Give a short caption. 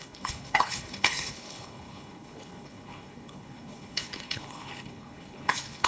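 Steel spoon clinking and scraping against a stainless steel bowl while scooping puffed rice, in clusters of quick clinks.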